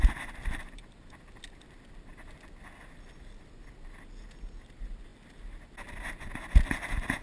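Wind rumbling on the microphone of a body-worn action camera, with low handling bumps: two near the start and a cluster near the end.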